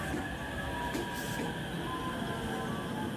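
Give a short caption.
JR West 225-series electric train moving slowly along the platform, a steady low rumble with short high squealing tones that come and go.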